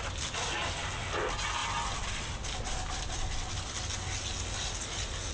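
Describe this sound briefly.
Motorcycle being washed: a steady crackling hiss of water spray and suds on the bike.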